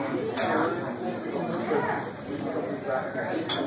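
Indistinct background chatter of several voices, with two short sharp clinks, one about half a second in and one near the end.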